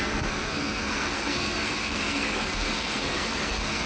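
A steady, even hiss of background noise with no clear engine note or distinct events.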